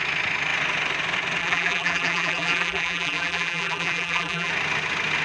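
Massey Ferguson 375 tractor's diesel engine idling steadily while its front loader holds a harvester header raised.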